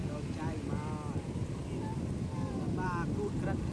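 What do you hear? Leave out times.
Road traffic passing close by, a steady low rumble of car and motorcycle engines and tyres.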